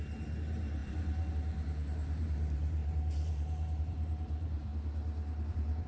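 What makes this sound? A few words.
freight train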